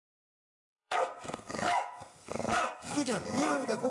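A pet dog barking three loud, sharp times, starting suddenly about a second in, the barks coming under a second apart, in protest at its owner.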